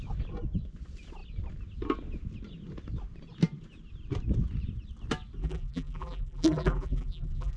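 Chickens clucking now and then over sharp clinks and knocks of metal pots and dishes being handled.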